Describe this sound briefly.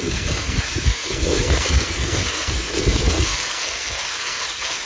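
Wind buffeting the microphone in uneven low rumbling gusts over a steady hiss.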